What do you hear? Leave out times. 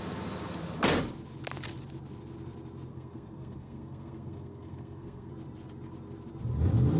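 Ford Expedition's 4.6 L V8 running with its muffler removed, leaving stock headers and catalytic converters, heard from inside the cabin. The revs settle back to a steady idle.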